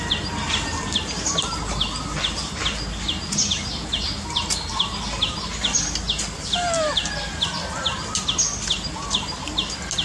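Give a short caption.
Outdoor ambience.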